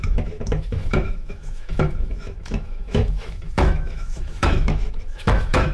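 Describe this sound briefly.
Hands kneading a crumbly quark-and-butter dough in a stainless steel bowl on a wooden table.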